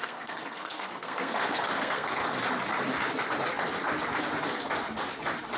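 Audience applauding, a dense, steady patter of hand claps.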